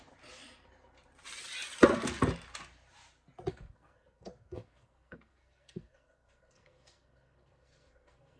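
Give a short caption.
Parchment paper rustling and crinkling as it is handled and laid over a baking sheet, with sharp knocks and clatters of the pan on the countertop.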